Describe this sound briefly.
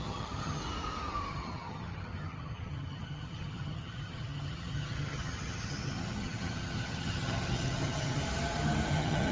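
JR Musashino Line electric train pulling away from the platform over a steady low rumble.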